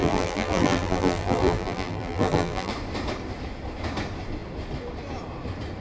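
Container freight train's wheels clacking over rail joints as the last wagons pull away, the sound fading steadily. The clacks come about once a second and grow weaker.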